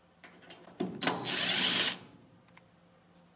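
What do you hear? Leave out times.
Cordless drill-driver running in about five short bursts, backing the screws out of sun visor brackets, with short clicks and clinks of metal parts between the bursts.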